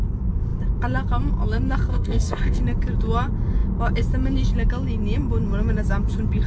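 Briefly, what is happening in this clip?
A woman talking over the steady low rumble of road noise inside a moving car's cabin.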